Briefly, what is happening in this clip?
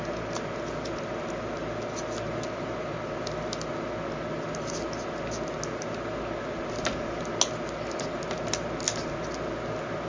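Small plastic clicks and light scratching of fingers handling a thin laptop LCD panel and pressing its display cable connector into place, a handful of sharp ticks scattered through.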